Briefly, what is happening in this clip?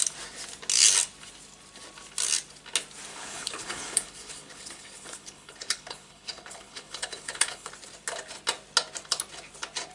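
Hand tools working on a motorcycle's right footrest bracket: irregular metallic clicks, clinks and rattles in clusters.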